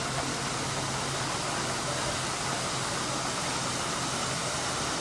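Steady rushing of a waterfall in spate after heavy rain, a muddy torrent pouring down a rock face, with a faint low hum underneath.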